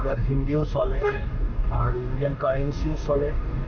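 Steady low engine and road rumble heard from inside a taxi in slow city traffic, with car horns tooting, under a person talking.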